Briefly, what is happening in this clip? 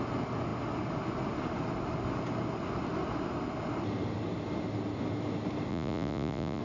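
Cabin noise inside a Boeing 747 rolling on the ground: a steady engine rumble with a faint high whine.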